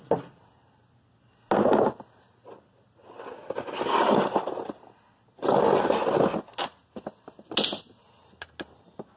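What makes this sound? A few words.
knocking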